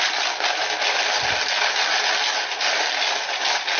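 Loose coins rattling and clinking continuously in a stacked plastic coin sorter tray as it is shaken back and forth, the coins dropping through the sized holes to separate quarters, nickels, dimes and pennies into the trays below.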